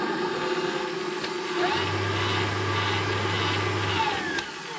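KitchenAid Professional 6 stand mixer's motor running with a steady whirr, a low hum joining in about two seconds in and fading out about four seconds in, then the sound dropping off near the end. It sounds kind of noisy, which the owner takes as a sign the motor may be going out.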